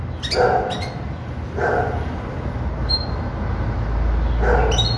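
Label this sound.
songbird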